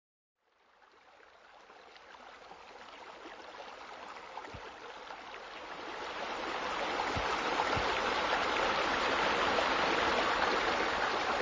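Running water from pool water features, a steady rushing splash that fades in about half a second in and grows louder until a little past halfway, then holds steady.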